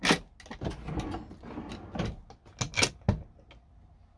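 Campervan kitchen drawers and a hinged cabinet flap being opened and shut: a run of clicks and knocks from the metal push-latch catches and the wooden fronts, with the rub of the drawer sliding on its runners.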